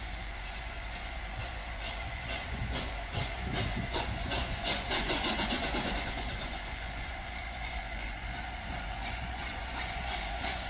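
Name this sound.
steam locomotive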